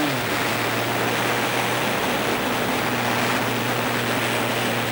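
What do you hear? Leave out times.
Motorcycle engine under way on the road.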